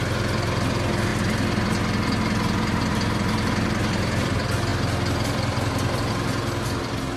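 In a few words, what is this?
truck engine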